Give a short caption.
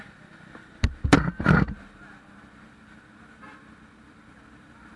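Motorcycle and car traffic at a junction: scooter engines idling and pulling away close by, a steady drone.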